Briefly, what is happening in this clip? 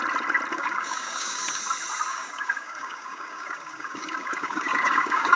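A scuba diver breathing through a regulator.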